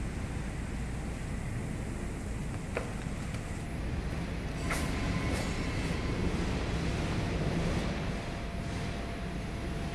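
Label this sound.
laser cutter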